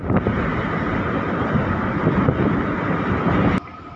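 Steady wind and road noise from a moving vehicle, heavy in the low end, with no voice. It cuts off abruptly just before the end.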